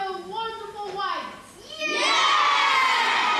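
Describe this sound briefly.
A crowd of children shouting and cheering together in two long loud shouts, with shorter calls between them.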